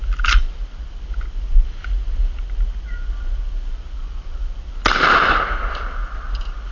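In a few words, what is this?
shotgun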